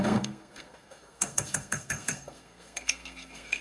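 A small metal spoon scraping and clicking against a jar as cheese sauce is scooped out, in two quick runs of sharp clicks.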